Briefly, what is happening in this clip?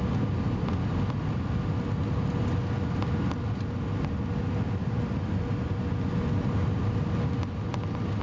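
Cabin noise aboard an Airbus A319 on approach: a steady, loud rumble of engine and airflow noise with a few steady tones over it.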